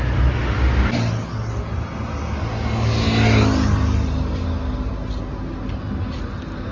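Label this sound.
car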